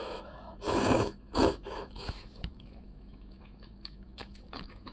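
A person slurping soupy noodles, with two loud slurps in the first two seconds, then chewing with small crisp crunches as he bites into a raw green chili pepper.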